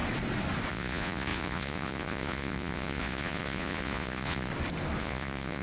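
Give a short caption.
Ocean surf rushing and breaking around a wading angler, a steady loud wash of water with wind buffeting the microphone.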